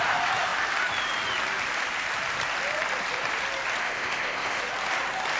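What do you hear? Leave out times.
A large theatre audience applauding steadily.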